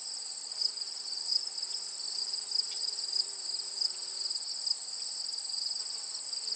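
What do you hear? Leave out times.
A steady, high-pitched chorus of crickets chirring in a field.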